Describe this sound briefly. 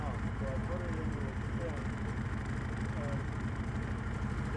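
Open-cockpit biplane's piston engine running at low power while the plane taxis, with wind on the microphone.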